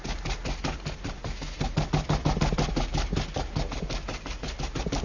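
A wad of paper towel dabbed rapidly on paper over the work table, making soft taps at about seven or eight a second, loudest in the middle.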